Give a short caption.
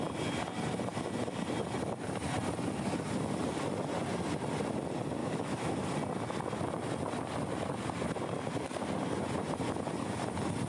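Bajaj Pulsar 220 motorcycle's single-cylinder engine running steadily at cruising speed, blended with a steady rush of wind and road noise.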